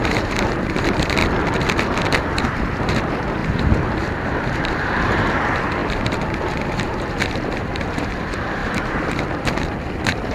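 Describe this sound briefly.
Steady wind rush over the microphone of a camera on a moving bicycle, mixed with tyre noise on a wet road.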